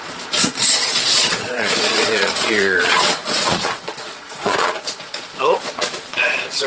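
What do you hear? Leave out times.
Large cardboard shipping box being opened by hand.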